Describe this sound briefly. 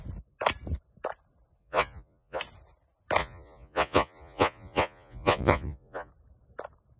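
A gun being fired rapidly in a string of about twenty shots at an uneven pace, with a few close pairs.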